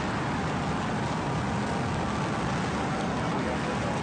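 SpaceX Starship's Super Heavy booster lifting off, its 33 Raptor engines making a steady, dense rocket roar.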